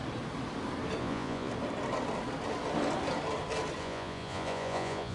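Water boiling in a stainless steel pot on a portable gas stove, with a metal ladle stirring through it and knocking against the pot now and then in the middle.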